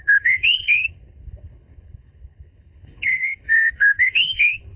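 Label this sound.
shama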